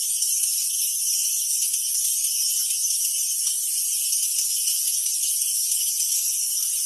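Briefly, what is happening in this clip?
Steady, high-pitched buzzing of a tropical insect chorus that runs without a break. A few soft low thuds come through it.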